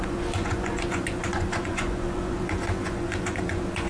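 Computer keyboard keys clicking in an irregular run of keystrokes as digits are typed, over a faint steady hum.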